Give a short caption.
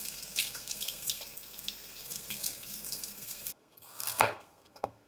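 A santoku knife chopping vegetables on a cutting board: a run of single strokes.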